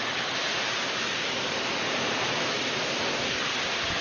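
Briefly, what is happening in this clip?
Shark vacuum running with its upholstery tool on the bare hose, sucking carpet powder and fluff off shag carpet: a loud, steady rush of air.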